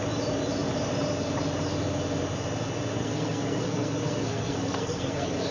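Steady low outdoor hum with faint, scattered high chirping through the middle of the stretch.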